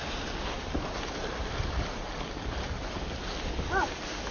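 Mountain bike rolling along a dry, leaf-covered forest trail, with wind buffeting the camera microphone: a steady low rumble under the crackle of tyres on leaves. A brief high-pitched note sounds about four seconds in.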